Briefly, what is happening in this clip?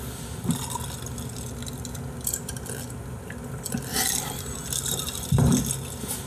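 Drinking glass knocking and clinking against a desk as it is handled and set down.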